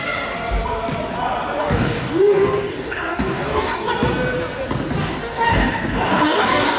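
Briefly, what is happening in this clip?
A basketball being dribbled and bouncing on a gym's hard floor during play, the bounces echoing in a large hall.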